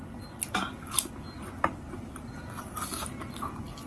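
A man eating rice and dal with his hand, with close mouth and chewing sounds and a few sharp clicks or smacks in the first two seconds.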